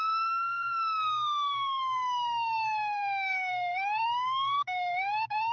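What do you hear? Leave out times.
Police siren in a wail: the pitch rises quickly.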